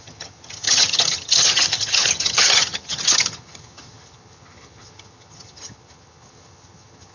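A Panini Mosaic basketball hobby pack's wrapper torn open by hand: crinkly tearing and crumpling for about two and a half seconds, starting about half a second in.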